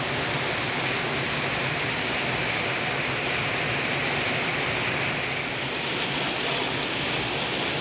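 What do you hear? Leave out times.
Heavy rain pouring steadily.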